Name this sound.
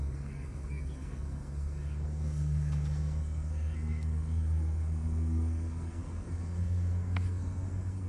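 engine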